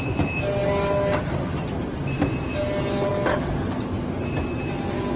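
Wohlenberg Quickbinder perfect binder running: a steady mechanical clatter with a knock about once a second and short whining tones that come and go several times.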